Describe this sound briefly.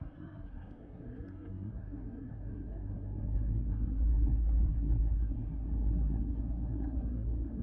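Land Rover Defender creeping down a steep, rutted dirt track: the engine running with a deep rumble from the drivetrain and tyres on the rough ground.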